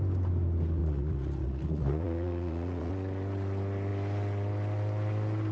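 Automatic Honda's engine running under way, steady; about one and a half seconds in its speed dips briefly, then settles and holds at a new steady pitch.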